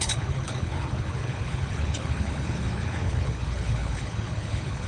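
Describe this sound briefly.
A steady low rumble.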